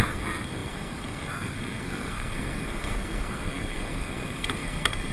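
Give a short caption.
Handling knocks on a plastic fishing kayak.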